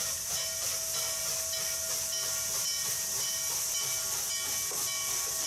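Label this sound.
steam locomotive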